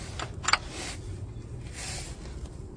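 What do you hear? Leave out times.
Steel combination spanner working the mounting bolts of a motorcycle oil pump: a string of irregular sharp metal clinks as the wrench is fitted, turned and refitted on the bolt heads. A low rumble runs underneath.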